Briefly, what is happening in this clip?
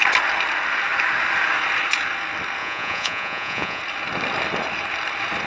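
Bicycle ridden along a paved city street: a steady rush of tyre and wind noise, broken by sharp rattles and knocks from the bike and its handlebar camera mount going over bumps.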